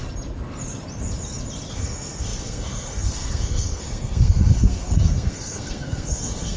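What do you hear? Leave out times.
Bombardier Flexility Classic light-rail tram braking into a stop.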